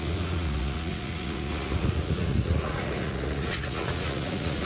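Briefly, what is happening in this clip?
Pressure washer jet spraying water onto a car's bodywork: a steady hiss over a low, steady hum.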